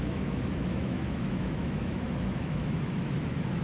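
Go-kart engine running steadily, heard onboard with wind noise on the microphone.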